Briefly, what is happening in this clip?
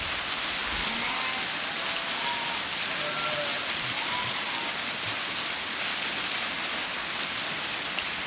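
A flock of sheep walking through dry fallen leaf litter, their many hooves making a steady rain-like rustle.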